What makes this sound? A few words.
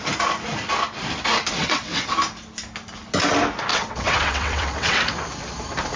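scissors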